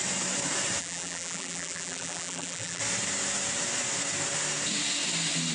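Steady, loud motor noise like an electric air blower, unbroken throughout.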